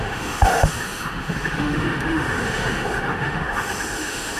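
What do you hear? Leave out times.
Muffled underwater sound heard through a camera housing.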